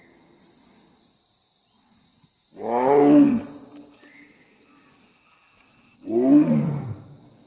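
Tiger roaring twice, about three and a half seconds apart, each roar a short, loud call that falls in pitch.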